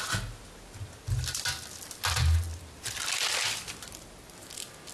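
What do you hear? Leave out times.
Cookie dough balls being placed on a parchment-lined baking sheet and pressed flat with a flat-bottomed glass: a series of short rustles and crinkles of the parchment paper, with soft thumps on the tray.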